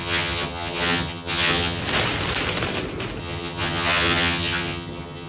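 Clear plastic packaging bag crinkling and rustling in uneven spells as a folded saree is handled and pulled out of it.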